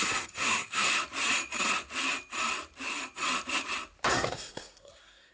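Rhythmic rasping strokes, about three a second, like a hand saw working through wood. They stop about three and a half seconds in, and a single loud noisy burst follows and fades away.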